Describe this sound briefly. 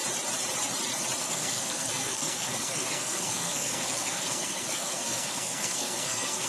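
Heavy rain pouring down in a storm: a steady, even hiss of rainfall with no breaks.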